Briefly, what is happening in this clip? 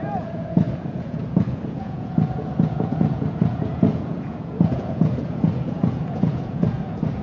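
Stadium sound at a sparsely attended football match.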